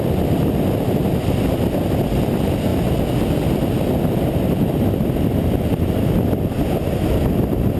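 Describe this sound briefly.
Porsche Cayman S at speed on an ice track, heard from a camera on the car's nose: a loud, steady rush of wind over the microphone with driving noise underneath, and no clear engine note.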